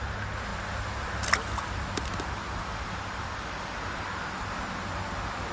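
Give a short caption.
Steady outdoor background noise, an even hiss over a low rumble.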